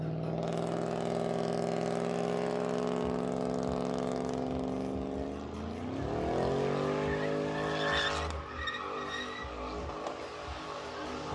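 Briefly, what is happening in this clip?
Pickup truck engine held at high revs during a burnout, its tyres spinning and smoking.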